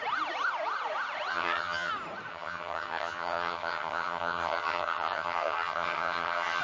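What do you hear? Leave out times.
Fire engine's siren sounding as the truck drives past.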